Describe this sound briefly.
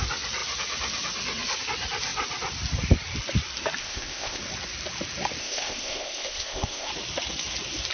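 Yellow Labrador retriever panting, heard close up from a harness-mounted camera, with water trickling and dripping off its wet coat.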